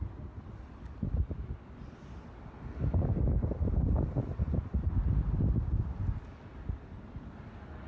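Wind buffeting a phone's microphone in low, uneven gusts that are strongest through the middle.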